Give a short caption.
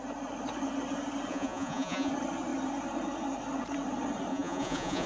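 Passenger train standing at a station platform, humming steadily, with a few faint clicks.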